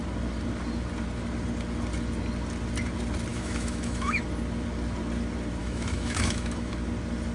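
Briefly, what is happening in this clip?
Budgerigars pecking and shuffling on a loose seed-and-grit floor, with soft scattered pattering and ticks.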